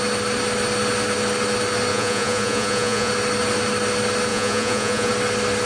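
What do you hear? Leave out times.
Vacuum cleaner running continuously: a loud, even whoosh with a steady motor whine.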